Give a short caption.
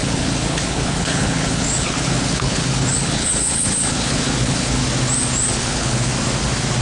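Outdoor ambience of steady low background noise with small birds chirping.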